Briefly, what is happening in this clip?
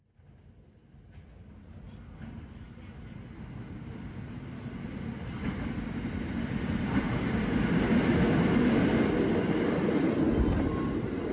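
R46 subway train running into an underground station and slowing along the platform.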